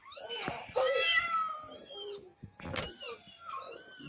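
Domestic cats meowing: a string of about five short meows, each rising then falling in pitch, with one sharp click about three seconds in.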